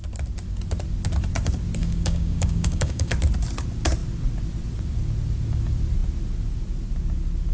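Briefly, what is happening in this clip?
Typing on a computer keyboard.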